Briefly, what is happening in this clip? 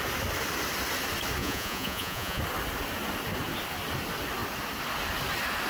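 Wind rushing over a phone's microphone on a beach, with the wash of surf, as a steady noise that swells louder now and then.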